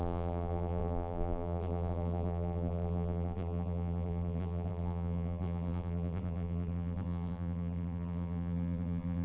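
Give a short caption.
Yamaha Tracer 9 GT's three-cylinder engine.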